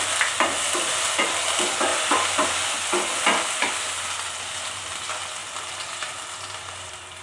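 Chopped garlic and onion sizzling in hot oil in a frying pan, stirred with a wooden spoon that knocks and scrapes against the pan about three times a second for the first four seconds. The stirring then stops and the sizzle fades toward the end.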